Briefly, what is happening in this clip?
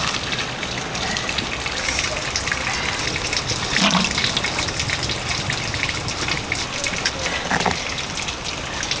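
A steady hiss like running water, with a few sharp knocks and clatters.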